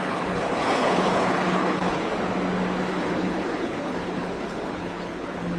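City street traffic noise, with a passing vehicle swelling about half a second in and slowly fading, over a steady low hum.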